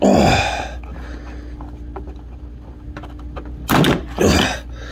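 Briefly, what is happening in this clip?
Scattered knocks and thunks, several of them loud and short, from working a tight screw loose on a small-engine carburettor with a large Phillips screwdriver.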